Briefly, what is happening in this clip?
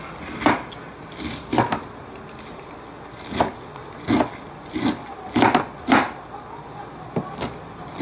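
Plastic snack packet crinkling as it is torn open and handled, a string of irregular sharp crackles.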